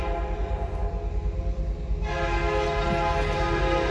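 Locomotive air horn sounding a chord for a grade crossing: one blast fades and a fresh blast starts about two seconds in, over a steady low rumble.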